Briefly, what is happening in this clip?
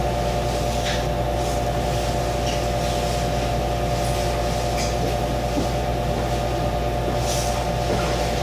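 Steady electrical hum of a stationary JR West 225 series electric train's onboard equipment, heard inside the driver's cab: several close-pitched tones over a low drone. A few faint clicks are scattered through it.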